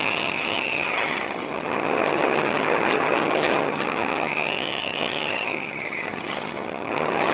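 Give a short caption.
Skis scraping and chattering over hard, chopped-up piste snow through repeated turns, the noise swelling with each turn.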